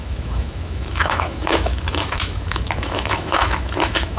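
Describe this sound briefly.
Close-miked chewing and biting of a hand-fed mouthful of rice, fish and raw greens, with irregular sharp crunches and wet mouth clicks.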